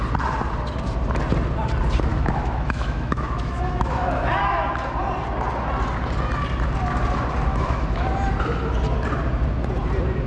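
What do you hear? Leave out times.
Pickleball paddles striking a hard plastic pickleball, with the ball bouncing on the court: sharp pops scattered irregularly throughout, over a steady murmur of voices.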